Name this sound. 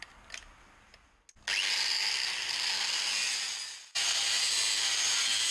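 angle grinder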